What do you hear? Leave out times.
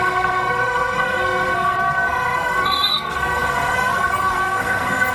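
Several emergency-vehicle two-tone sirens sound at once, each alternating between a high and a low note, out of step with one another.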